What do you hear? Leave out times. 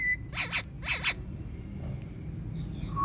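Two Indian ringneck parrots (rose-ringed parakeets) calling back and forth, with quick whistled and chirping calls that slide up and down in pitch, broken by clusters of short, harsh screeches.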